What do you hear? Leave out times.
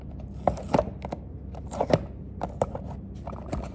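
Cardboard box of a die-cast model car being handled and opened by hand: scattered scrapes, taps and fingernail scratching at the box's sealed end.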